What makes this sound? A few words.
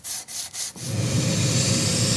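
scrubbing brush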